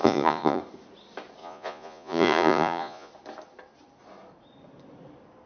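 A metal drill stand with an electric drill mounted in it is set down on a wooden workbench with a sharp knock, followed by smaller clatters. About two and a half seconds in comes a longer rough scraping rustle as the stand and its power cord are handled, then a few small clicks.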